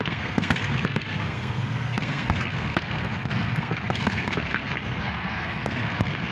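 Aerial fireworks shells bursting in a dense, unbroken barrage: a continuous low din with many sharp pops and crackles overlapping throughout.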